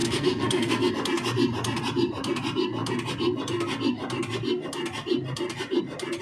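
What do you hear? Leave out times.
Ruston-style single-cylinder stationary diesel engine with a large flywheel, running steadily with an even, quick clattering beat.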